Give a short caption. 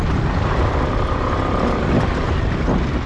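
A vehicle driving along a rough dirt road, its engine running with a steady low rumble and no change in pace.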